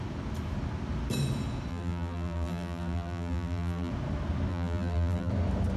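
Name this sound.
metal clink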